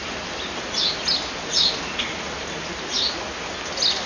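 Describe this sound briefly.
Steady rain falling.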